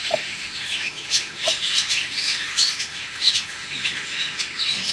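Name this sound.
chicken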